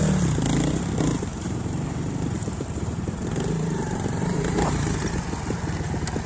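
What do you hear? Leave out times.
Trial motorcycle engines running at low revs.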